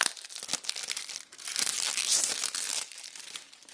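Clear plastic shrink wrap being torn open and peeled off a CD jewel case: crinkling and crackling at first, then a steady tearing about halfway through that fades out near the end.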